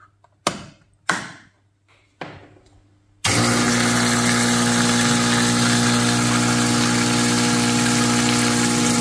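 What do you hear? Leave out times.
Parkside cordless backpack sprayer's electric pump running while water from its outlet hisses into the tank.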